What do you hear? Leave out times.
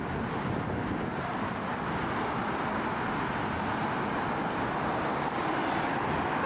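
Steady street traffic noise: cars passing close by, the rush swelling and fading as each goes past.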